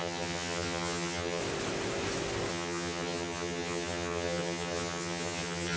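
Steady machine din of a snack-packing factory floor: the packaging machines run with a constant hum under a dense hiss, and there is a short knock just before the end.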